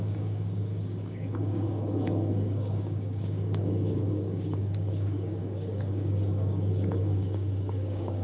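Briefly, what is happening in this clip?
Insects chirring steadily over a low steady hum.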